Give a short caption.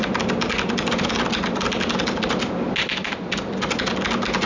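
Fast touch-typing on a Das Keyboard Model S Professional mechanical keyboard: a dense, rapid stream of key clicks, at a pace of about 95 words per minute.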